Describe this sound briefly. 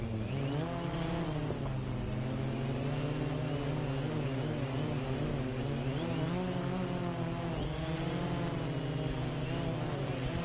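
DJI Phantom quadcopter's motors and propellers whirring steadily, heard close up from the camera on the drone, the pitch wavering up and down as the rotors change speed.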